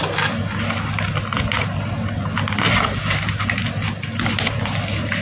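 Sheet of paper being folded and pressed flat by hand: irregular crinkles and small sharp clicks as the creases are made, over a low steady hum.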